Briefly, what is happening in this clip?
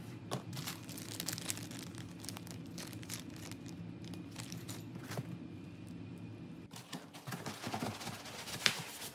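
Clear plastic zip-lock bag crinkling and rustling as it is handled, over a steady low hum.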